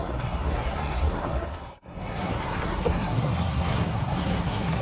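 Steady outdoor rush of shallow creek water with low rumble on the camera microphone. It drops out sharply for a moment about two seconds in, then resumes.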